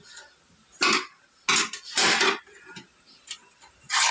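Hard plastic parts of a concealed-cistern flush-plate frame knocking and clicking, about five sharp knocks and scrapes, as its push rods are pushed in and twisted to lock.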